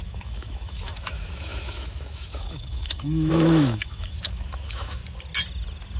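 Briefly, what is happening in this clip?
A person eating.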